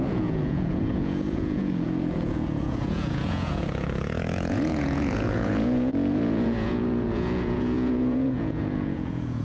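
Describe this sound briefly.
Motocross dirt bike engine, heard from on board the bike, revving hard and dropping back again and again as the rider accelerates, shifts and slows for jumps and turns.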